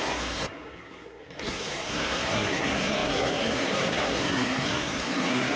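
Cordless stick vacuum cleaner running steadily as its floor head is pushed over a wooden floor and along a rug's edge. The sound drops away for about a second shortly after the start, then resumes.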